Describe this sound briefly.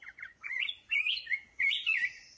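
Black-crested bulbul singing.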